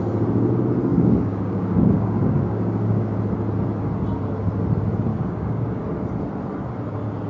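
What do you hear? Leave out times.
Boeing 777-200ER jetliner's twin turbofan engines at low approach power during its final descent to landing.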